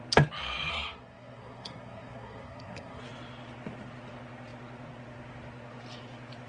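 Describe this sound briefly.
Close-miked eating sounds: a double cheeseburger being handled and squeezed, with scattered soft squishes and clicks, over a steady electrical hum.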